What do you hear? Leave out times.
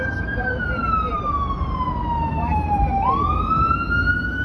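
Emergency vehicle siren sounding a wail.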